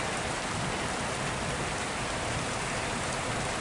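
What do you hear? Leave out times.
Steady rain with deep rolling thunder.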